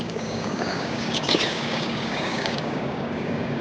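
Steady outdoor wind noise with a low steady hum beneath it while a fishing magnet is thrown out on its rope from a railing over the water, and one short faint sound about one and a half seconds in.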